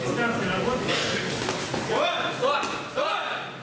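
Coaches and spectators shouting during an amateur boxing bout, with a few sharp thuds of gloved punches landing around the middle.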